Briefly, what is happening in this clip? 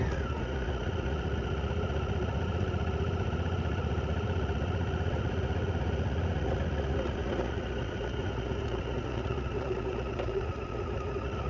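Honda Africa Twin's parallel-twin engine running under way.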